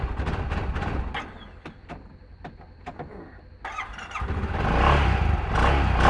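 Side-by-side UTV engine running with a steady low throb and a few clicks. It drops away about one and a half seconds in, then picks up again and runs louder from about four and a half seconds in.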